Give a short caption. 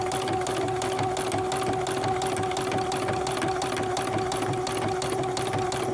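Domestic sewing machine doing free-motion embroidery stitching: a steady motor hum with rapid clicking of the needle.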